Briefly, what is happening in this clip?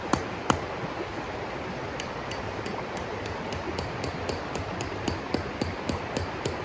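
Shallow river running steadily.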